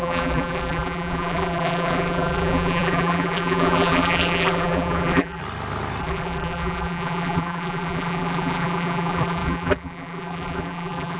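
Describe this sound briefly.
Aerobatic biplane's piston engine and propeller running overhead.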